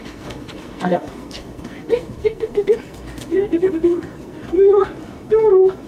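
A domestic cat meowing several times in short, high calls, starting about one and a half seconds in and loudest near the end.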